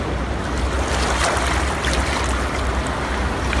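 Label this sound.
background noise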